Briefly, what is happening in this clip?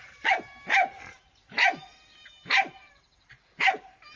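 Small puppy barking over and over, about a dozen sharp barks, at a fake cat toy held up in front of it.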